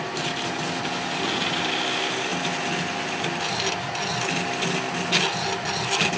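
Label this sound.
3D printer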